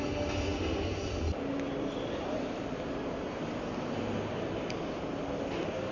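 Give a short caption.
Steady din of a busy indoor exhibition hall.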